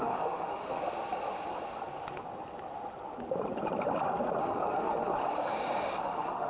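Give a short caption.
Underwater scuba breathing, heard through a camera housing.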